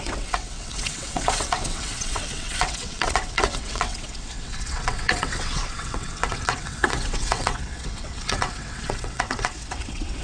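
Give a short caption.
Wooden spoon stirring stew in an aluminium pan on a portable gas stove, with repeated irregular clicks and knocks of the spoon against the pan over a faint steady hiss of cooking.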